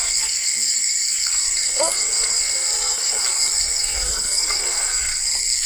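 Steady outdoor insect chorus: several high-pitched tones sounding at once, one of them pulsing rapidly, with a brief call about two seconds in.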